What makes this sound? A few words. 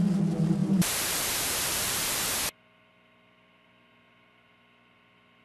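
TV static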